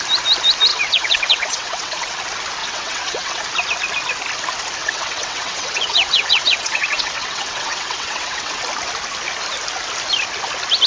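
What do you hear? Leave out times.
Forest wildlife calling.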